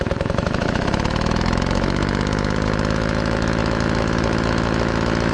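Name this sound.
engine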